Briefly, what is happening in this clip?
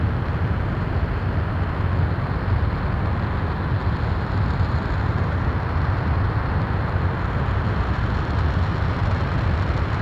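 RS-25 liquid-hydrogen/liquid-oxygen rocket engine firing at steady thrust on a static test stand during a hot-fire test: a continuous, even rush of noise with a deep rumble underneath, holding steady without a break.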